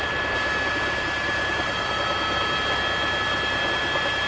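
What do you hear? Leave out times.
Steady engine noise from a news helicopter filming from the air: an even rushing hiss with several high, steady whining tones running through it.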